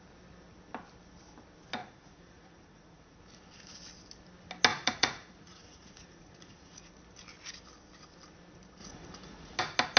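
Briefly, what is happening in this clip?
A spatula scraping packed brown sugar out of a plastic measuring cup into a glass Pyrex measuring cup, with single clicks and knocks of the cup and spatula against the glass.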